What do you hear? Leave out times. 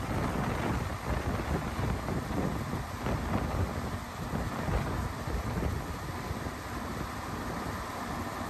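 John Deere 4850 tractor's diesel engine running steadily while its grain cart auger unloads corn into a semi trailer, with wind rumbling on the microphone.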